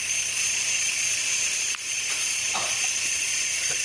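Vex robotics motor and its gearing running flat out, spinning a stack of rubber wheels with a steady high-pitched whine. There is a single brief tick about two seconds in.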